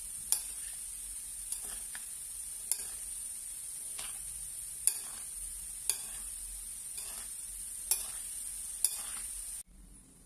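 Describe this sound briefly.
Spoon clicking against the side of a bowl while a mayonnaise-dressed vegetable salad is stirred.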